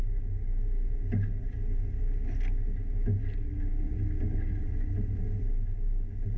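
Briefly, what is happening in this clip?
Jeep Wrangler JK Rubicon driving off-road: a steady deep rumble.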